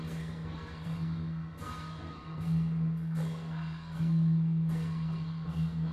Temple Fair, Parade Formation, firecracker
New Taipei City, Taiwan, 30 May, 18:48